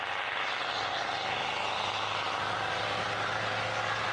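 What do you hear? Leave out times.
Scania trucks with open, straight-piped exhausts pulling away and accelerating through the gears, the engine note breaking and climbing again at each shift.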